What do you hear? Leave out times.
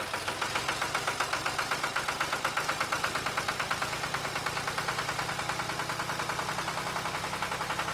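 Tractor engine running with a steady, even chugging.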